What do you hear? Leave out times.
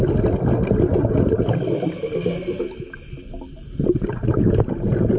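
Scuba diver breathing through a regulator, heard underwater.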